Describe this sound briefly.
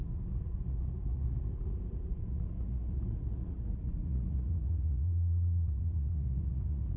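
MAN 18.350 bus heard from inside the cabin while driving: a steady diesel engine drone and road rumble, with a wavering mid-pitched engine note on top.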